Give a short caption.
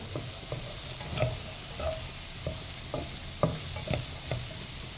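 Chicken liver, gizzards, snow peas and bell peppers sizzling in hot oil in a stone-coated non-stick wok while a spatula stirs them, with irregular scrapes and taps of the spatula against the pan over a steady frying hiss.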